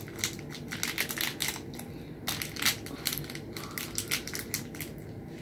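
Crinkling and crackling of a small plastic toy wrapper being handled and opened, an irregular run of small crackles.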